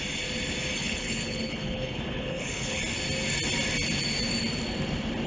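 Steel wheels of an Avanti West Coast passenger train squealing as it moves slowly past the platform: a steady high-pitched squeal of several tones over the rolling noise, with a few light clicks.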